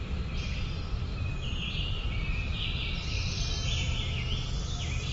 Soundscapes > Nature
AMBForst-Summer Morning Hiking Trail in National Forest, birdsong, passing hiker, 9AM QCF Mammoth Cave Sony M10
A Hiking Trail in Mammoth Woods National Park, Summer Morning, 9AM, birdsong, passing hiker.
bird, birds, birdsong, field-recording, forest, nature, summer, woods